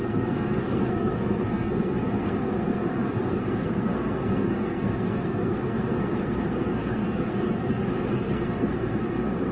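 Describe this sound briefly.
Steady engine and road noise of a car moving slowly in traffic, heard from inside the cabin as a constant low hum.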